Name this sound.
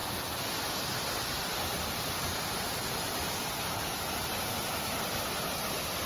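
waterfall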